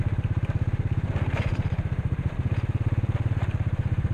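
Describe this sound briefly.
Motorcycle engine running steadily on a rough dirt trail, with constant rattling and knocking from the bumps.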